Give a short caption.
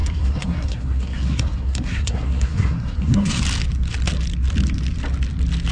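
Kittens eating wet kitten food from a styrofoam bowl right by the microphone: many small, irregular clicks of chewing and lapping. A steady low hum runs underneath.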